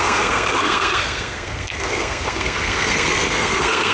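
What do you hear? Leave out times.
Ocean surf breaking on the shore.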